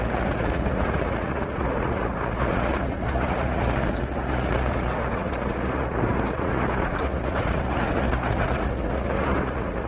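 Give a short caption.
Loud, steady rush of airflow buffeting the microphone of a keychain camera mounted on a Radian powered glider in flight, a heavy low rumble with no clear motor tone.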